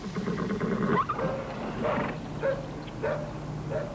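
An animal calling, with a rising cry about a second in and then a series of short, pitched calls at roughly half-second intervals.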